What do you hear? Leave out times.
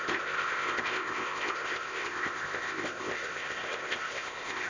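Garden-scale model train running along its track, heard from on board as a steady running noise of drive and wheels on the rails.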